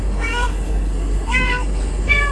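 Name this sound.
cat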